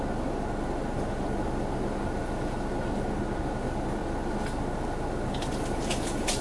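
A parked car idling, heard from inside the cabin as a steady drone with a constant hum. About five and a half seconds in come a few short crackles.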